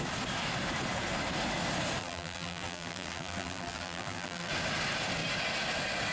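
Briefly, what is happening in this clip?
An empty BNSF coal train's cars rolling past at close range, steel wheels running on the rails in a steady, loud rush.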